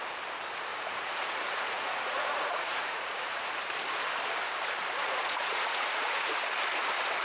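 Ocean surf rushing and breaking against rocks as a steady wash, swelling louder about five and a half seconds in.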